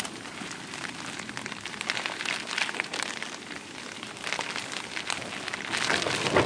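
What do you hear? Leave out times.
Rain and gusting wind on a French Army F1 canvas tent: a steady patter of drops.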